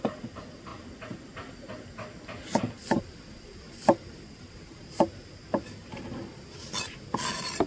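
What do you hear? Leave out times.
A steel cleaver chopping green bananas on a thick wooden chopping block.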